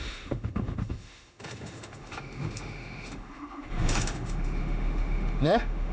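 VW T4 bus's five-cylinder diesel engine being started: after a short steady tone, it catches about four seconds in and settles into a steady idle.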